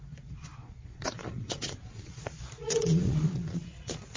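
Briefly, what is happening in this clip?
Plastic toy train track sections clicking and clattering as they are unclipped and set down on a pile: a string of sharp, irregular clicks.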